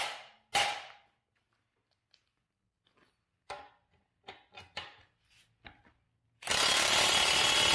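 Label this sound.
hammer, impact wrench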